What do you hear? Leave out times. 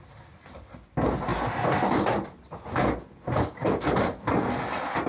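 Plastic fodder trays being slid along and pulled from wooden shelving and set down: irregular scraping and clunking in bursts with short pauses between.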